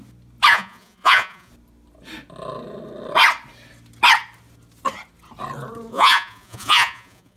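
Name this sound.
dog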